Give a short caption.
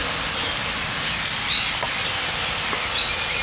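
Outdoor background ambience.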